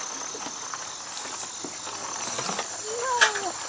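An insect trilling steadily on one high, thin note, faint over outdoor background noise. A brief distant voice sounds near the end.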